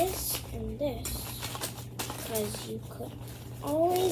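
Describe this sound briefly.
Rustling and crinkling of clothes and bags being handled while packing, with a steady low hum throughout.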